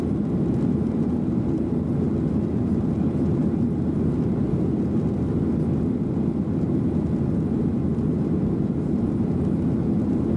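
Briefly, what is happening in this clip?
Steady cabin noise inside a Boeing 737-800 in flight shortly after takeoff: the constant low rumble of its CFM56-7B engines and airflow over the fuselage, with no change in level.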